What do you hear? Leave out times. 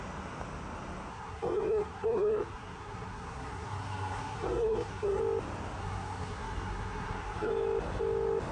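Telephone ringback tone of an unanswered call.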